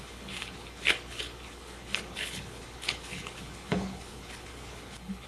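Gloved hands handling a lump of chunky cookie dough and a glass bowl on a kitchen scale: soft rustling with scattered light clicks and taps, and one louder knock about three and a half seconds in.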